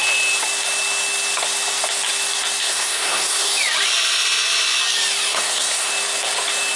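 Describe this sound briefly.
Festool Domino joiner running and plunging its cutter into oak to cut loose-tenon mortises, a steady whine with cutting noise.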